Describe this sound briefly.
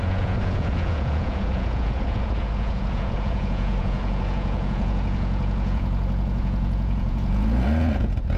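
VW-based dune buggy's engine running as the buggy drives along.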